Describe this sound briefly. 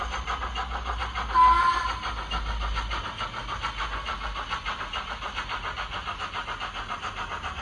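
Model locomotive sound decoder playing the sound of an LMS Jubilee class steam locomotive running: fast, even exhaust chuffs from its small onboard speaker.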